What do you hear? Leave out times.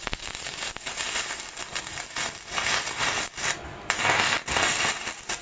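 Stick-welding arc crackling and hissing as an electrode lays a weld on steel rebar joints.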